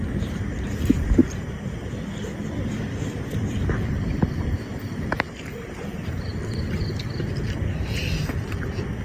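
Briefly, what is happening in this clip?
People eating noodles by hand from steel plates, heard as faint chewing and slurping with scattered light clicks and taps.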